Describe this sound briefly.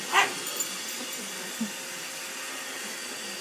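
A pug barking in short, sharp barks at a running Roomba robot vacuum, whose steady motor hum carries on underneath. The barks come in four spells.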